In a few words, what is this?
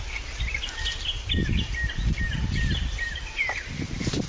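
bird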